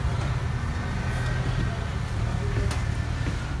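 Low steady background hum, with a faint click about three seconds in.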